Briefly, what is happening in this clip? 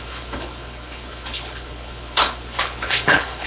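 Irregular light clicks and taps of small objects being handled on a workbench.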